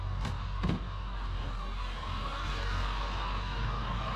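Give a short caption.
International 3800 school bus's T444E turbo-diesel V8 idling steadily.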